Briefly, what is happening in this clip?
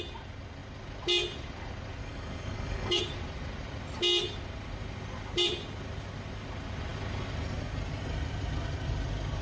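Car horn sounding in short, irregular beeps as a pug standing on the driver's seat presses the steering-wheel horn pad with its paws.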